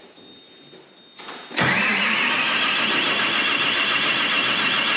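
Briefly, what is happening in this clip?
A thump.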